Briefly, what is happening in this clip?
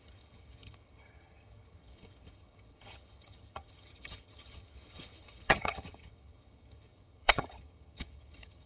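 Irregular knocks and scrapes of digging out a stony firepit by hand and with a long-handled digging tool, as stones knock together and the tool strikes into rocky ground.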